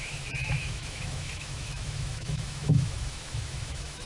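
Low rumbling background noise with one dull thump about three seconds in.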